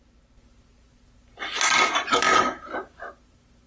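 A printed circuit board clattering against a wooden workbench as it is turned over in a gloved hand: two sharp clicks about two and two and a half seconds in, then a few lighter taps.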